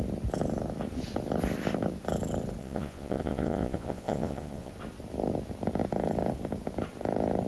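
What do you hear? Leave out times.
Siamese kitten purring steadily while its chin and neck are stroked.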